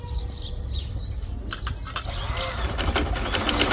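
Sewing machine starting to stitch heavy tent fabric: a few separate clicks about halfway in, then a quickening run of needle strokes that grows louder toward the end. Birds chirp faintly in the first second.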